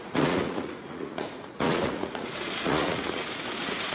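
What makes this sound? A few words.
fireworks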